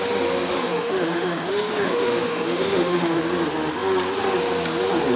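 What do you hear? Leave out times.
Helix Turbo upright vacuum cleaner running on carpet, a steady motor whine with a high tone over it. Its lower pitch wavers up and down as the cleaner is pushed back and forth across the carpet.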